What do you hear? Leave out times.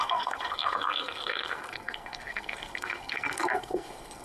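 Tea poured from a glass teapot into a ceramic mug.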